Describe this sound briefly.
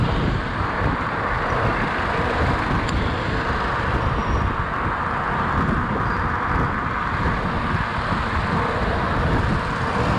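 Wind rushing over the microphone of a moving e-bike, with street traffic passing.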